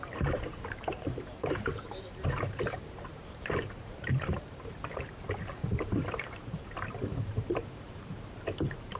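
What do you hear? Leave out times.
Small waves slapping against the hull of a race boat sitting slow in the water.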